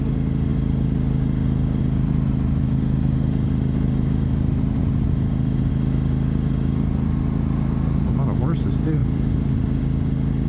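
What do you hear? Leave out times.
Honda RC51 SP2's 1000cc V-twin engine running at a steady cruise, its note holding one pitch throughout, over a constant rush of wind and road noise.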